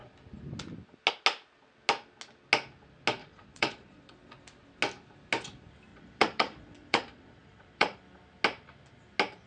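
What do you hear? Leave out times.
Wooden mallet striking a chisel as it pares the edge of a wooden slab.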